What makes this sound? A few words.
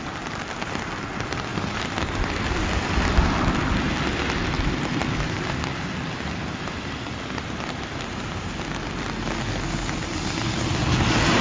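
rain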